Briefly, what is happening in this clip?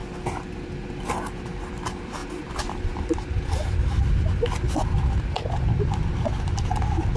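Corrugated cardboard handled and pressed together by fingers: faint rubbing and rustling with many scattered small clicks and crackles.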